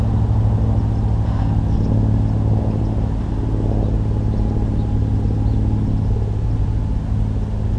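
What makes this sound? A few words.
engine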